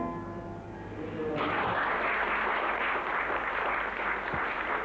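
The last chord of a bandura rings out and fades, then an audience starts applauding about one and a half seconds in and keeps on.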